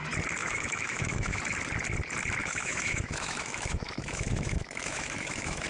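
Plastic chainsaw housing being handled and taken apart by hand: irregular knocks, bumps and clicks over a steady background hiss.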